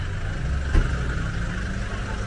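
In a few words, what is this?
street traffic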